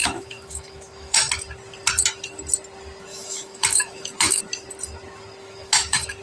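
Rolling pin rolling out radish paratha dough on a round board: irregular sharp clicks and clinks, often in pairs, about two a second, as the pin knocks against the board, over a steady faint hum.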